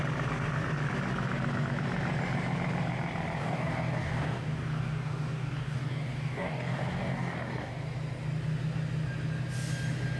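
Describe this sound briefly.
Semi-truck's diesel engine running steadily.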